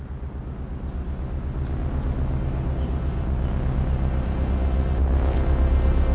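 Low, pulsing drone of a suspense film score with held tones above it, steadily growing louder.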